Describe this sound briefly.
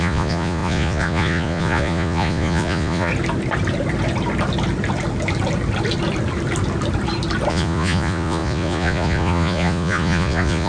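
Water trickling and dripping into a turtle pool: a continuous faint patter of small drips over a faint steady low hum.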